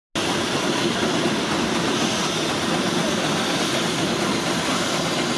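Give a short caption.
Steam traction engines running across a showground arena: a steady mechanical clatter and rumble.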